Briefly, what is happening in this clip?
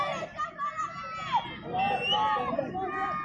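Crowd of spectators at an athletics track: many overlapping distant voices chattering and calling out, with no single voice standing out.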